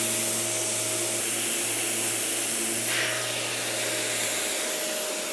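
Power sander with 120-grit paper, on a dust-extraction hose, running steadily while rubbing down dried filler on a plaster wall: a steady hiss with a whine. A low hum drops out about four and a half seconds in while the hiss and whine carry on.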